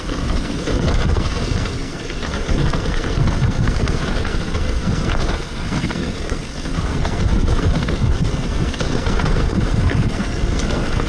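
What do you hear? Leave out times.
Mountain bike riding fast down a dirt forest trail: a steady rumble of tyres and wind on the bike-mounted microphone that swells and fades with speed, broken by short knocks and rattles as the bike goes over bumps and roots.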